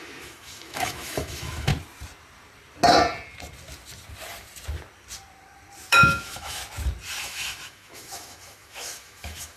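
Hands working and rubbing soft roti dough, with kitchen utensils knocked down on the work surface: a sharp knock about two and a half seconds in, the loudest sound, and a second knock with a short ringing clink about five and a half seconds in.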